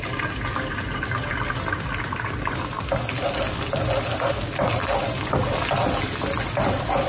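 Beaten eggs sizzling in hot oil in a wok, with a wooden spatula starting to stir and scrape through them about two and a half seconds in.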